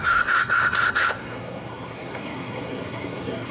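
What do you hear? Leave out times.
Compressed-air blow gun blowing debris out of a car engine's thermostat housing: a couple of short blasts.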